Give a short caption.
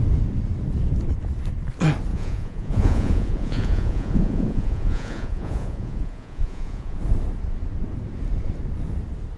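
Wind rushing over the microphone of a paraglider pilot in flight, a loud, uneven low rumble that rises and falls with the gusts of airflow.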